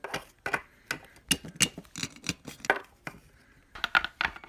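Small hard plastic toy pet figure tapped along a hard floor to play footsteps: a string of short, irregular clicking taps, coming faster near the end.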